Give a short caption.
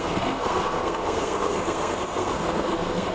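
Non-woven bag loop handle cutting machine running steadily, a continuous dense mechanical clatter with a faint steady hum underneath.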